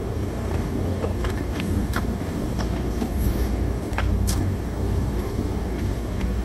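A man chewing a mouthful of tender slow-cooked pork spare rib with his mouth closed: faint, scattered wet clicks and smacks, close to a clip-on microphone.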